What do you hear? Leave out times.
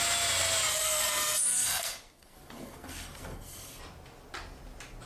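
Wood-cutting sequence.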